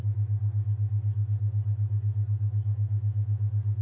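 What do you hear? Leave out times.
A theta-wave tone.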